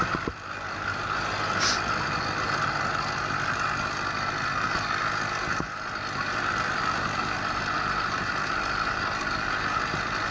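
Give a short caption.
A motorized bicycle's small engine running steadily at riding speed, a continuous buzz.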